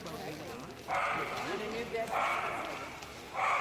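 A dog barking three times, a little over a second apart, each bark starting suddenly and trailing off in the echo of a large hall, over background chatter.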